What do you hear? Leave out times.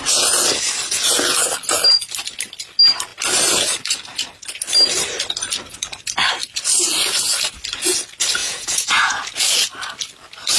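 Hot-pot eating: irregular slurps and chewing, with short clicks and taps.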